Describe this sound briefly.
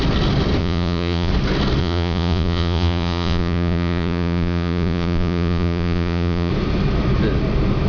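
Vehicle engine idling steadily, with a low hum.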